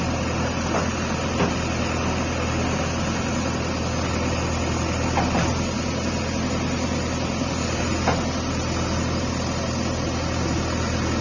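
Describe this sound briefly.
JCB backhoe loader's diesel engine running steadily as the backhoe digs, with a few sharp knocks.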